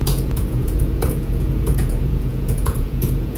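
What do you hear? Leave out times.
Typing on a computer keyboard: irregular keystrokes spelling out shell commands, over a steady low hum.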